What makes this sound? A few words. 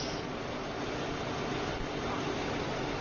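dog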